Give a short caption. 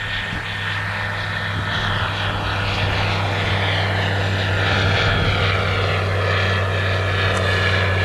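Single-engine piston light aircraft doing a touch-and-go. The propeller engine runs at low power on final, its note falling as the plane passes.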